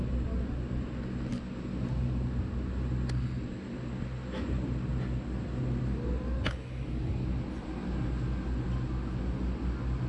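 A steady low engine rumble, like a vehicle idling, with a few faint clicks scattered through it.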